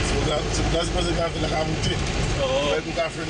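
Indistinct voices chattering inside a tour bus cabin over the steady low rumble of the moving bus.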